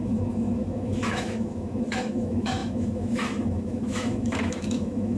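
Sliced bacon frying in a hot frying pan, just put in: brief sharp crackles about once a second over a low steady hum.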